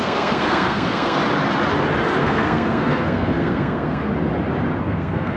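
Jet engines of a four-ship formation of fighter jets roaring overhead in a flyby. The roar is already building at the start, is loudest a second or two in, then eases a little.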